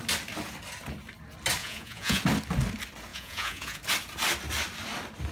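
Irregular clatter of knocks, thumps and scrapes, several a second, the loudest about two seconds in.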